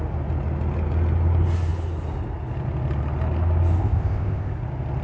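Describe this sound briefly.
Diesel engine of an eight-wheeled off-road trial truck labouring and revving as it climbs through a sandy hollow, with several short sharp hisses of air.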